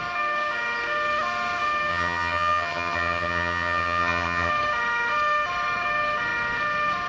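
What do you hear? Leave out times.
Two-tone ambulance siren, switching back and forth between two notes.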